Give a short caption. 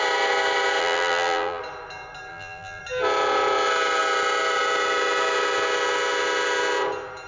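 An approaching GP7 diesel locomotive sounds its multi-note air horn in four blasts, long, long, short, long: the standard grade-crossing signal.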